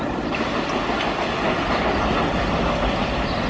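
Wheels of a double-stack container freight train running along the track as its tail end moves away, a steady rumbling noise.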